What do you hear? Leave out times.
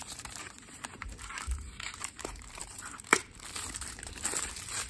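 Plastic packaging crinkling and tearing as a small packet of connectors is opened.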